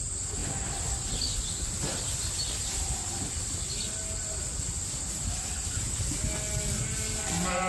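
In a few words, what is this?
sheep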